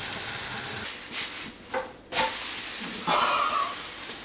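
Pancake batter sizzling in a hot frying pan, a steady hiss that breaks up after about a second, with a few short louder sounds after that as the pan is handled.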